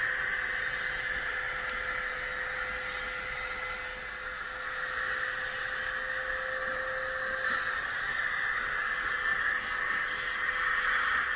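Steady whooshing hiss of a vacuum cleaner running, with a faint steady hum under it that fades out about two-thirds of the way through, heard as playback through a laptop's small speakers.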